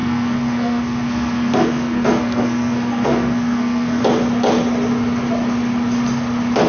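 Chalk tapping against a blackboard in short, sharp, irregular strokes as something is written, over a steady low hum.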